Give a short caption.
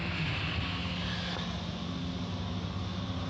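Automatic car wash heard from inside the car: a steady low mechanical drone from the wash machinery.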